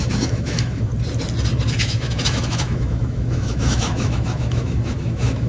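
Bristle paintbrush working acrylic paint onto canvas in soft, irregular rubbing strokes, over a faint steady low hum.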